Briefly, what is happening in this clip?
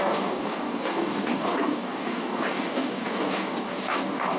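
Chalk on a blackboard.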